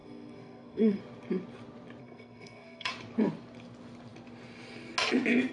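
Metal spoon scraping and scooping against a plate of Frito pie, loudest in a noisy stretch of scraping near the end, with a sharp click a little after two and a half seconds in.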